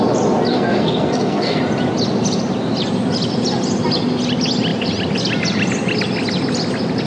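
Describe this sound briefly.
Outdoor ambience: birds chirping over a steady bed of background noise.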